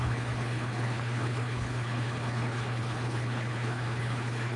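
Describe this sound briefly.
Steady low mechanical hum with a faint even rush of air: room background from a running fan-type appliance.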